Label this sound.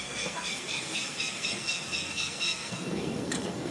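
bird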